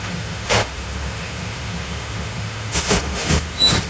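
A door being opened: faint latch clicks and knocks over a low room hum. There is one click about a second in and a quick run of clicks near the end.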